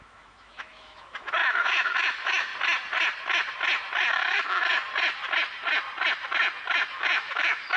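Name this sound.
macaw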